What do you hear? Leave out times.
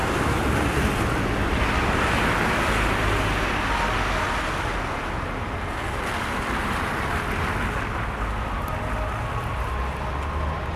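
Street traffic on a snow-covered city road.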